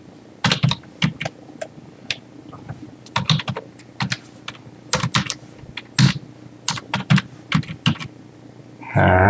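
Computer keyboard typing: irregular key presses as figures and a reference number are entered, with one louder keystroke about six seconds in.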